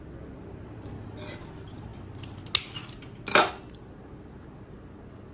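Bonsai training wire being handled and wrapped around a thin branch by hand, with two sharp metallic clicks about two and a half and three and a half seconds in, the second the loudest.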